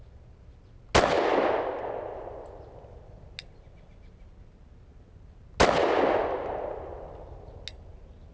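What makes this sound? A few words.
pistol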